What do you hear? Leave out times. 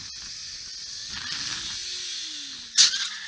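Road crash.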